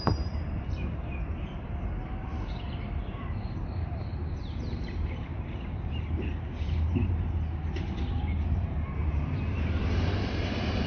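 Garbage truck's diesel engine running down the street, a steady low rumble, with birds chirping faintly. A broader rushing noise swells over the last couple of seconds.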